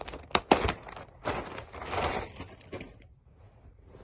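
Packaging crinkling and rustling as a shirt is unwrapped by hand, with two sharp snaps about half a second in. The handling noise dies down to faint rustling after about three seconds.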